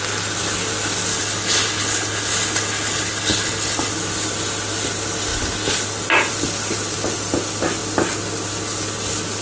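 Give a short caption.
Chopped mushrooms and onions sizzling in oil in a frying pan while a wooden spoon stirs through them to work in a little flour.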